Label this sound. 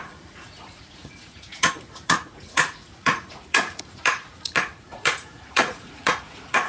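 woodworking tools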